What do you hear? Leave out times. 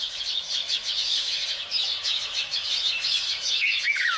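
Dawn chorus of many small birds chirping densely and without a break.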